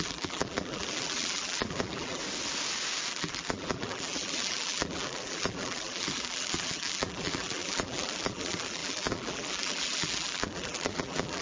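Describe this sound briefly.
Fireworks display: a rapid barrage of shells and comets launching and bursting, with many sharp bangs over a dense crackling hiss.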